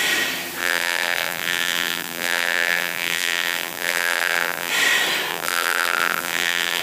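Heavy breathing of a woman doing fast bodyweight squats, winded late in a timed set: a hard, noisy breath about once a second, in time with the squats.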